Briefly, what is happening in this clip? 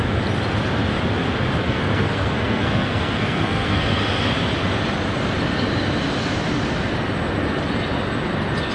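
Stationary Italo high-speed train's cooling fans and onboard equipment running, a steady whirring rush with a low hum underneath.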